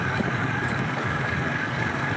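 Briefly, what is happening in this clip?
Motorcycle engine running steadily at road speed, with wind noise on the microphone.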